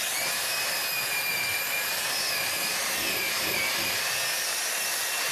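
Electric drill spinning an 80-grit Flex-Hone ball hone inside a cast iron exhaust manifold runner: a loud, steady motor whine with the hiss of the abrasive against the iron. It starts suddenly right at the beginning and holds an even speed, its whine wavering slightly.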